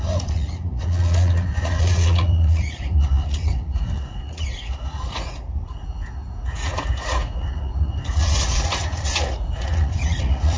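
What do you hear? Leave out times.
1/16-scale WPL B-1 RC rock crawler truck driving and crawling over brick paving, its small electric motor and gearbox whining while the tyres scrape and scrabble on the bricks. The sound rises and falls as it drives, with scattered clicks and knocks.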